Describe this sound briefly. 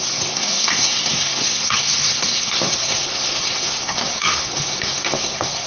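Chopped onion, garlic and ginger sizzling in hot oil in a stainless steel pot while being sautéed, with a wooden spoon stirring and knocking against the pot in irregular clicks.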